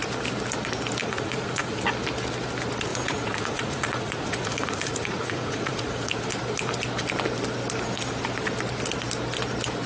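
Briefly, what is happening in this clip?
Young rabbit chewing a raspberry with wet smacking noises: a rapid, irregular run of small sharp clicks, over a faint steady hum.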